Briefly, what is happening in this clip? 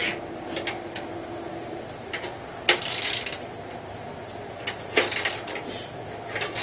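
Socket ratchet clicking in short, irregular bursts as bolts are run in and out on a lawn tractor's steel dash frame, with sharp metal clinks between, over a steady low hum.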